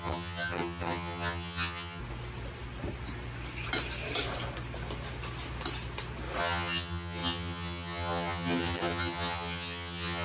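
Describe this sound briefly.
Spoon and fork clinking and scraping on a glass dinner plate while eating, in many short, irregular clinks over a low steady hum.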